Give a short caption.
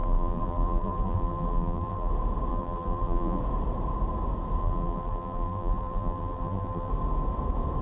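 Car driving at road speed, heard from inside the cabin: steady engine and tyre rumble with a thin, steady whine running over it.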